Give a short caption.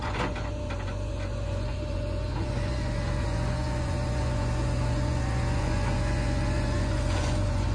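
JCB 3DX backhoe loader's diesel engine running steadily.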